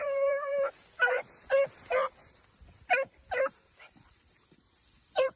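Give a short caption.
Beagle puppies baying as hounds do on a rabbit's trail.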